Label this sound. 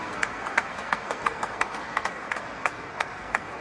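applause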